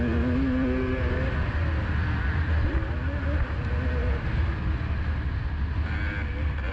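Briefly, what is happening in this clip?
1985 Honda CR250R's single-cylinder two-stroke engine revving hard under motocross race load, its pitch climbing and dropping again and again as the throttle is worked and gears change.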